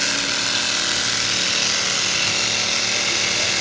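Small electric air compressors (a nebulizer compressor, a 12 V car tyre inflator and a vacuum-sealer pump) running together as they inflate party balloons, giving a steady, even whir.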